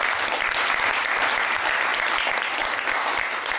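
A group of people applauding: dense, even hand-clapping at a steady level.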